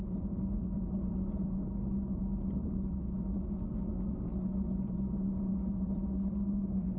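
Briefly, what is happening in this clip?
Steady rumble of wind buffeting a handlebar-mounted camera and bicycle tyres rolling on asphalt.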